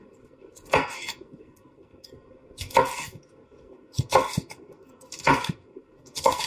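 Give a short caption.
Chef's knife slicing through a green bell pepper into thin strips and knocking on a wooden cutting board.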